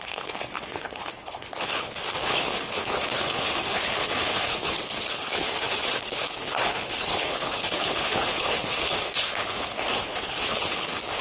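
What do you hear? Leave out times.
Thin plastic courier mailer bag crinkling and rustling as it is handled and pulled open.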